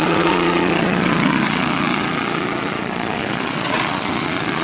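A motor engine running with a steady hum that fades after about two seconds.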